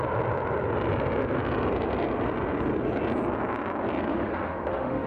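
Jet aircraft engines running loud and steady as it flies over the display area.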